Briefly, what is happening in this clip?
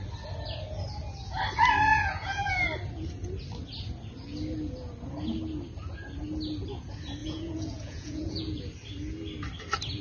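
Small birds chirping throughout.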